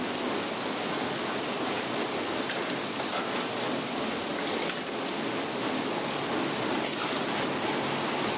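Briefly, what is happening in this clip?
Live crawfish grading machine running: its conveyor and sacking station make a steady, even noise, with a few sharp clicks.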